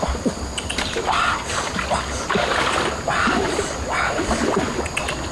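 Water splashing in irregular bursts as a person wades through shallow flood water and pushes a large metal basin along the surface.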